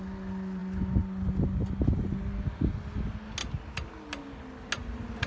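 Level crossing barriers rising, their drive unit giving a steady hum, with wind buffeting the microphone. About six sharp clicks come in the last two seconds.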